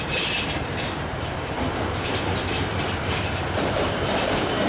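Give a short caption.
JR Freight DF200 diesel-electric locomotive passing through the station: a steady low engine hum and rail rumble with wheels clattering over the rail joints.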